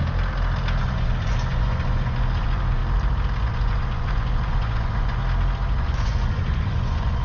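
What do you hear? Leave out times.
Diesel engine of a Kioti compact tractor running as it moves and works its front loader, with a steady low engine hum throughout.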